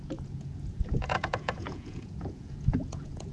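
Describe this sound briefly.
Small fishing boat at rest on the water: a steady low hum with scattered small knocks and taps on the hull and gear.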